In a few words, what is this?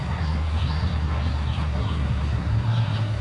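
bird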